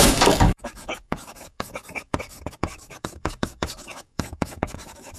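A short loud burst at the very start, then chalk scratching out handwriting on pavement in quick, irregular strokes, a few a second.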